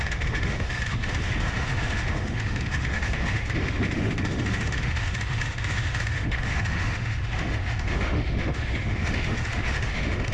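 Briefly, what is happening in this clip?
Wind rushing over an action camera's microphone, with tyre and road noise from a trike rolling along.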